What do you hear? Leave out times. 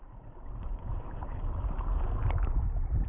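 Water heard through a camera held under the surface of a creek: a muffled, steady low rumble.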